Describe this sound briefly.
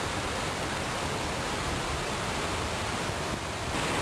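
Water from an artificial cascade fountain falling down a stepped stone wall into a shallow pool.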